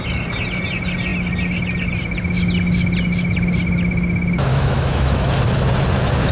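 Outdoor ambience: a steady, high, pulsing chirp with quick animal or bird chirps over it and a low steady hum. About four and a half seconds in it cuts to a louder, even rushing noise with a lower hum.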